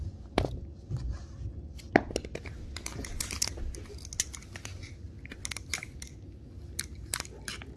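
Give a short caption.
Shetland Sheepdog puppy gnawing and chewing on a small white toy, with irregular crunches and clicks of teeth on it.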